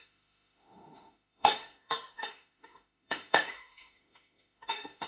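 A spoon clinking irregularly against the side of a bowl, a handful of sharp ringing clinks, as yeast is stirred into warm water to dissolve and activate it.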